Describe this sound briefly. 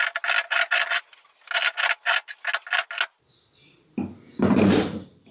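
Steel chisel scraping and chipping into set gypsum.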